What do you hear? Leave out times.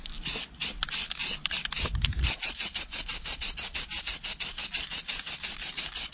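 Aerosol spray paint can hissing in rapid, even pulses as a light tack coat is misted onto the parts.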